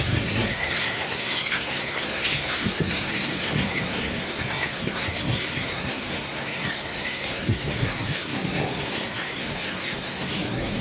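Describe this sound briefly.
Hail falling: a dense, steady patter of small hits.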